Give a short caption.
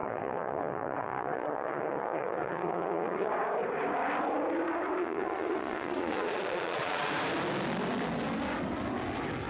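F-16 fighter jet's engine running loud and continuous through a display manoeuvre, with a slow sweeping shift in tone as the jet moves across the sky.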